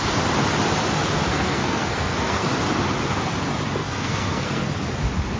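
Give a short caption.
Small ocean waves breaking and washing up a sandy beach.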